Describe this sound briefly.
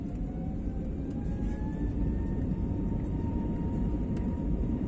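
Airliner's engines spooling up for takeoff, heard from inside the cabin.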